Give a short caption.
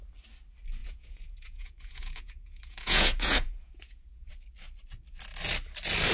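Round hook-and-loop (Velcro) discs being ripped off a Velcro-covered board one after another. Each is a short, crisp, crunchy tearing rip, about a dozen in all, irregularly spaced with quiet gaps between.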